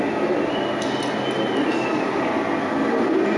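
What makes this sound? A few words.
room ambience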